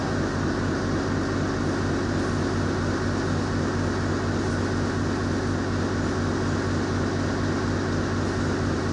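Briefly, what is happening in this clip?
Steady running noise of a corrugated-box flexo folder gluer line and its palletizer and roller conveyors.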